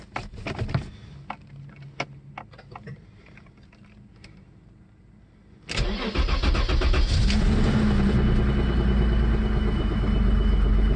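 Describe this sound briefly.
BMW M30 straight-six of a 1990 535i, original with 260,000 miles, cold-started after sitting 30 days. A few clicks come first.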